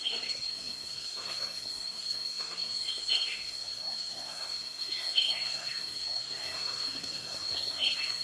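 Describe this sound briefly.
Marsh ambience: a steady high-pitched insect drone.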